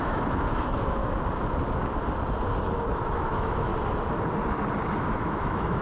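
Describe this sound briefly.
Kaabo Wolf King GT electric scooter ridden at speed.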